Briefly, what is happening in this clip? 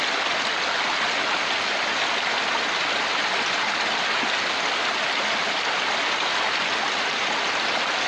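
Small forest stream splashing down over mossy rocks in a little cascade, a steady, even rush of water.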